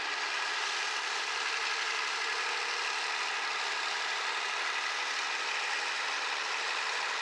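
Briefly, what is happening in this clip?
John Deere 3050 tractor's diesel engine running steadily under load while its rear-mounted hedge cutter works, a constant mechanical noise.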